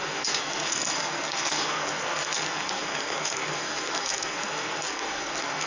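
Hand squeezing and shaping a coarse, crumbly dough of toor dal, chana dal and rice, ground without water, into balls. Soft squishing with scattered short crackles and clicks, about one a second.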